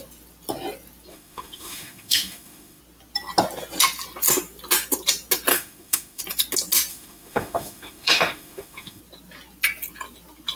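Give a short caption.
Close-up mouth sounds of eating with the fingers: scattered wet smacks and clicks of chewing and lip smacking.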